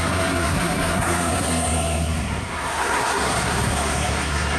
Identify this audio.
Sound effects > Vehicles
Sun Dec 21 2025 (20)
Truck passing by in highway
truck, road, highway